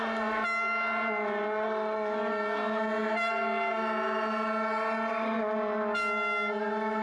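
Several horns blown together in long, unbroken notes, typical of demonstrators' horns. One low note holds steady throughout while higher notes change pitch every few seconds.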